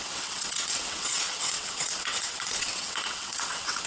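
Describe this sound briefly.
Hans Karlsson spoon knife (hook knife) slicing shavings from the bowl of a fresh maple spoon.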